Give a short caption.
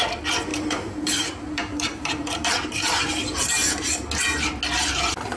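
A metal spoon stirring thick tomato sauce in a nonstick saucepan, scraping the bottom and clinking against the sides.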